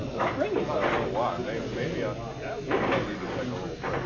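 Indistinct background chatter of people talking in a bar, with no clear ball strikes.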